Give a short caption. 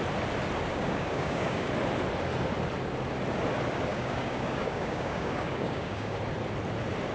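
Wind buffeting the microphone over breaking surf, with the low steady hum of boat engines underneath.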